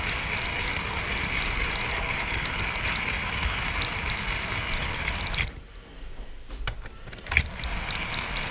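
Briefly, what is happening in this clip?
Model train running along the track, heard from a camera riding on the wagon: a steady rumble and rattle of wheels on rail with a constant whine.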